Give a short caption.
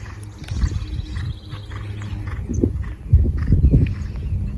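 Hoofbeats of a ridden horse cantering and jumping on grass, coming in a quick, uneven rhythm that swells and fades as it passes.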